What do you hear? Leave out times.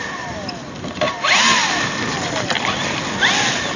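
Electric RC aerobatic plane's motor and propeller whining up and down in pitch in several short throttle blips as it taxis on the runway.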